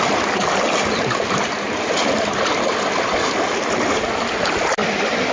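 Floodwater sloshing and splashing steadily around legs wading knee-deep through it, with a brief knock about two and a half seconds in.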